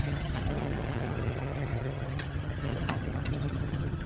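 Steady low rumble of a motor vehicle engine running close by, with a few light clicks over it.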